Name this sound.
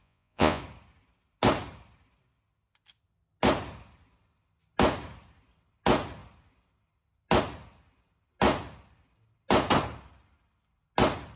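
pistol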